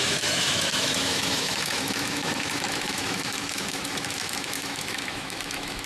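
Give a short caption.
A child's battery-powered ride-on toy car driving on asphalt: its hard plastic wheels rattle and grind with many small clicks over a faint whining electric motor. It grows steadily fainter as the car moves away.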